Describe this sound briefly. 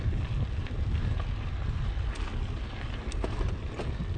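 Wind buffeting the microphone of a mountain bike's rider on a fast descent, with the bike rattling and clattering over rough ground in frequent short clicks and knocks.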